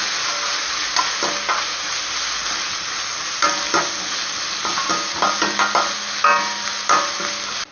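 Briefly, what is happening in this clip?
Chopped onions frying in hot oil with cumin, curry leaves and garlic in a steel pan: a steady sizzle, with the spatula scraping and clicking against the pan as they are stirred.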